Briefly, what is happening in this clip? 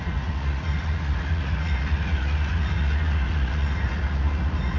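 Union Pacific GE AC6044CW and EMD SD70M diesel-electric locomotives working under power as the double-stack train pulls away from a stop, a steady low engine rumble that grows louder as they come closer.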